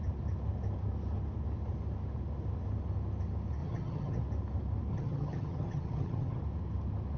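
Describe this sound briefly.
Inside a 2011 NABI 40-SFW transit bus under way, its Cummins ISL9 diesel engine running with a steady low rumble.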